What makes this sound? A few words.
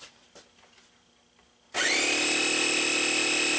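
air compressor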